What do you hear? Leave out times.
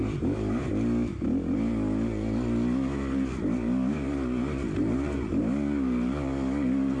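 Enduro dirt bike engine under hard load on a steep uphill trail, its revs rising and falling constantly.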